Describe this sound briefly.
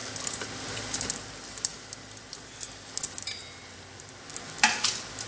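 Chopped almonds and cashews dropping off a steel plate into hot ghee in a steel pot, sizzling in the fat, with several short bursts of sharp clicks as the nuts hit the pot.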